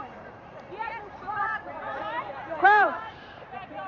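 Voices on a rugby pitch calling out as a scrum is set, the loudest a single high shout about three seconds in, over crowd chatter.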